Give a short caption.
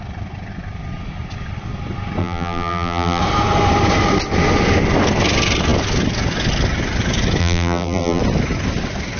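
Passenger train passing close by.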